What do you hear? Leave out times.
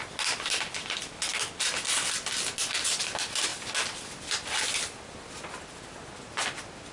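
Paper envelope being torn open by hand.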